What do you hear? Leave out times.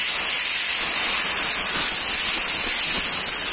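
Airbrush spraying paint.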